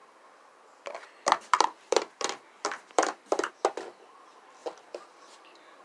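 Plastic toy horse figurines tapped along a wooden deck railing to make hoofbeats: a run of about ten sharp knocks, roughly three a second, starting about half a second in, then two fainter taps.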